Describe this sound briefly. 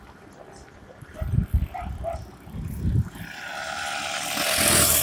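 A few short low thumps.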